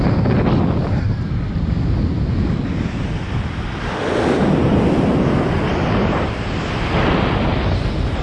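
Strong wind buffeting the microphone with rushing, splashing water, surging louder from about three and a half seconds in.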